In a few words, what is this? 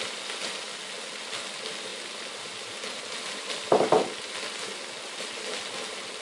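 frying pan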